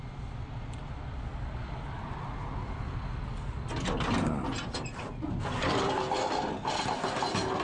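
A car-carrier trailer's loading ramp being pulled out of its stowed position. Metal scraping and clanking starts about three and a half seconds in and carries on, over a steady low rumble.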